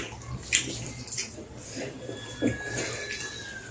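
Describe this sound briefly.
Close-up mouth sounds of two people eating rice and curry by hand: wet chewing, lip smacks and small clicks, with fingers squishing and mixing rice on steel plates.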